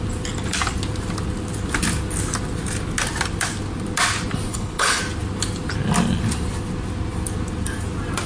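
Plastic snap clips of an Asus FX504GD laptop's bottom cover clicking as the cover is pried loose and lifted off, a run of scattered sharp clicks with two louder snaps about four and five seconds in.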